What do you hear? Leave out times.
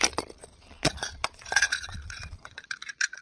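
Close handling of plastic toys.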